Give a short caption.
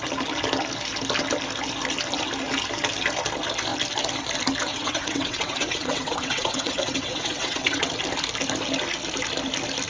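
Water running steadily into a bathtub, a continuous splashing hiss with fine crackle.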